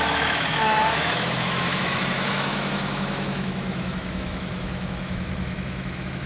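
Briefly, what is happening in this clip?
John Deere 2038R compact tractor's diesel engine running under load as its backhoe digs mud. The engine's pitch goes up and down as the boom works.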